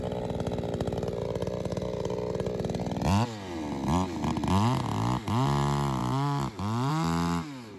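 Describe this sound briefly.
Huyosen 6020E 60 cc two-stroke chainsaw running, revved up and down in repeated bursts.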